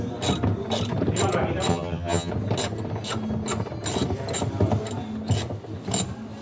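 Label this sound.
ratchet wrench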